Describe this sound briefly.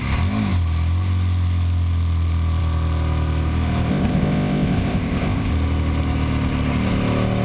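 KTM Super Duke's V-twin engine on track, pulling hard through the revs and dropping pitch as the rider shuts off and slows for corners. This rise and fall comes several times.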